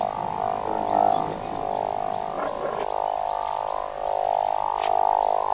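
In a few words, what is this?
frog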